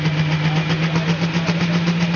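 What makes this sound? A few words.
tractor engine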